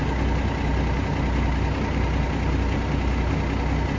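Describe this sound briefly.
Diesel train engine idling with a steady low hum.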